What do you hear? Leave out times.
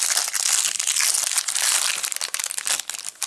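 Foil wrapper of a 2003 Fleer Genuine Insider trading card pack being torn open and crinkled by hand as the cards are pulled out.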